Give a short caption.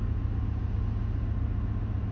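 Steady, deep rumble of a ship's engine-room machinery running in the background, unchanging throughout.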